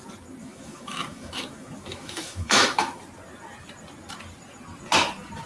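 Two sharp clicks about two and a half seconds apart, with a few fainter ticks between, from a computer being operated to open a saved file.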